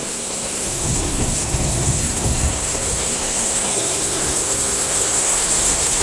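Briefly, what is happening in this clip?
Waterfall water spilling and splashing down a rock face, a steady rushing hiss that grows louder.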